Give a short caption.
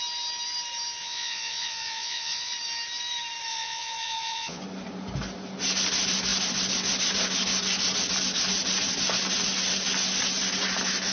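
Sanding a walnut cutting board.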